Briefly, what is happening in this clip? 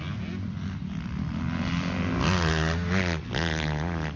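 Several motocross dirt bikes racing, their engines revving up and down through a corner.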